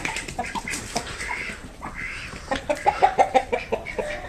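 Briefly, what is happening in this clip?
Chickens clucking.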